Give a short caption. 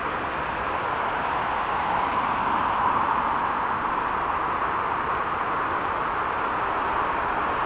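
Jet airliner engine noise, a steady rush that grows slightly louder.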